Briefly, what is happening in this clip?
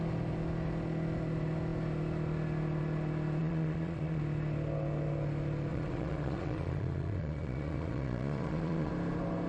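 Yamaha YZF-R3's 321 cc parallel-twin engine through an Akrapovic full-system exhaust, running steadily under way.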